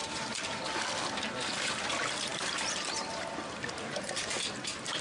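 Raw crabs being cleaned by hand over steel plates: irregular wet clicks and snaps of shells being pulled apart, over a steady trickling and dripping of water.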